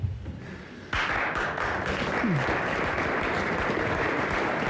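A studio audience applauding, breaking in suddenly about a second in.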